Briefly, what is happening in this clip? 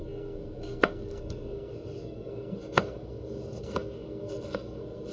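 Kitchen knife cutting a tomato on a plastic cutting board.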